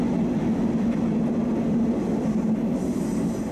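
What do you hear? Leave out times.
Moscow metro train running at speed through a tunnel, heard from inside the car: a steady rumble of wheels and running gear.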